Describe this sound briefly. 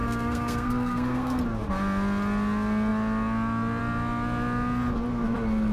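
Peugeot 306 Group A rally car's four-cylinder engine under hard throttle, heard from inside the cabin, its revs climbing and dropping through several gear changes.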